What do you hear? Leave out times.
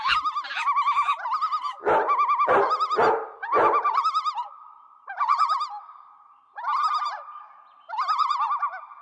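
Small dogs howling in a run of about a dozen short, quavering bursts, with a few faint low thumps in between.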